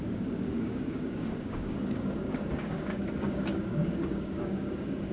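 Steady low room hum, with a few faint short high chirps from pet budgerigars in the middle stretch.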